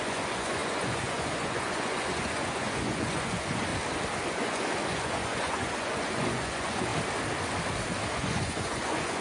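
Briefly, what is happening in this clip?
Mountain creek rushing steadily over rocks, its tone shifting slightly a few times.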